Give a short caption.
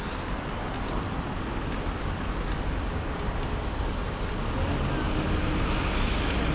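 Wind buffeting a strap-mounted GoPro Session while cycling, a steady low rumble mixed with the noise of road traffic alongside.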